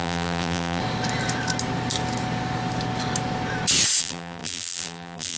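Hand-lever grease gun pumped four times into the grease fitting on a driveshaft slip yoke, each stroke a short hissing squirt, about one every three-quarters of a second, starting a little past halfway.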